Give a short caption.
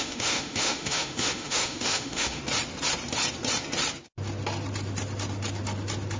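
Cauliflower being grated on a stainless-steel box grater.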